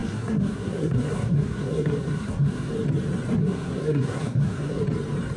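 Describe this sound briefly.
Canon PIXMA G3420 inkjet printer printing its automatic print head alignment pattern: the print head carriage shuttles back and forth in a steady repeating rhythm as the sheet feeds out.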